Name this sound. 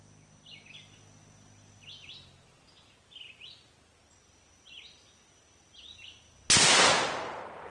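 rifle shot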